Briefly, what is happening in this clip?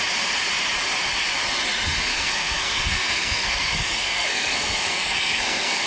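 Multiplaz 3500 steam-plasma torch hissing steadily, with a faint constant whistle, as it heats a cast-iron gear to braze bronze filler onto its worn teeth.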